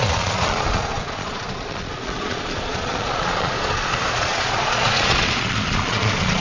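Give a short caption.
Model railway trains running on the layout's track: a steady rattle of small wheels on the rails over a low electric motor hum.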